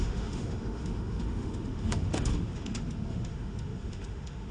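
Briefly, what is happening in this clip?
Inside a Toyota Prius cabin: a steady low road and tyre rumble as the car slows for a left turn.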